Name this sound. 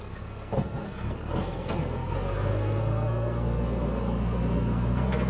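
backhoe loader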